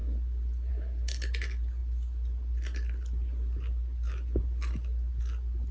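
Takis rolled tortilla chips being crunched and chewed, in scattered irregular crunches, over a steady low hum.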